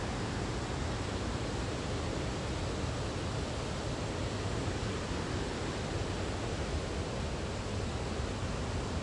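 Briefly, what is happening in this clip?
A river waterfall and its whitewater rapids rushing: a steady, unbroken noise that holds the same level throughout.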